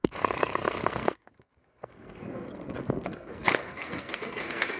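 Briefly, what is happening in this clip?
Airsoft rifle fire in rapid clicking runs, mixed with the player's footsteps and gear rustling.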